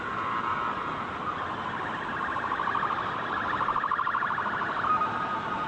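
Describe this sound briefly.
Several emergency-vehicle sirens wailing at once, their rising and falling pitches overlapping, with a faster warbling siren tone among them.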